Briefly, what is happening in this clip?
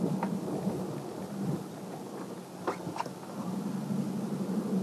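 Truck driving slowly over snowy ground, heard from inside the cab.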